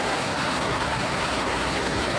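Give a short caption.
Steady rush of running or falling water, with faint distant voices.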